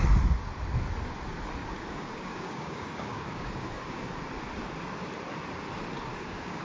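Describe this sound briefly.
Steady rush of creek rapids.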